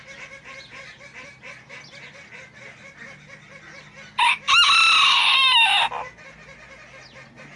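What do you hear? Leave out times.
Serama bantam rooster crowing.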